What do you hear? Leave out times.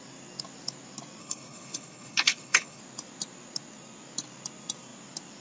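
Irregular clicking at a computer.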